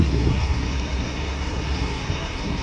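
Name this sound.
diesel train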